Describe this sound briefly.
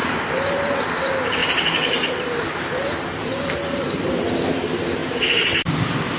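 Garden birdsong: several small songbirds chirping and trilling.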